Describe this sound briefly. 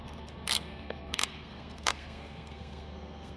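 Thin plastic vacuum-skin film being peeled off a plastic food tray and crinkled in the hands: short, irregular crackles.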